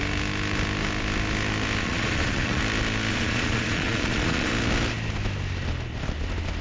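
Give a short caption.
1970 BSA Starfire B25's 250cc single-cylinder four-stroke engine under way.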